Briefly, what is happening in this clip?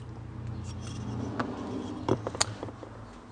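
Handling noise on a workbench: a low rumble as a cast aluminium brake hub plate and small zinc-plated parts are moved and set down.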